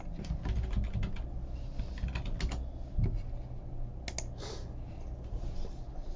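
Typing on a computer keyboard: short runs of key clicks with gaps between them, as someone looks something up. A brief soft swish about four and a half seconds in.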